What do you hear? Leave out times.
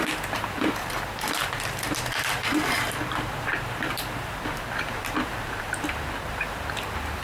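Crunchy all-nut bar being bitten and chewed.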